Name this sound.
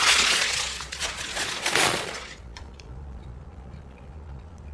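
burger wrapper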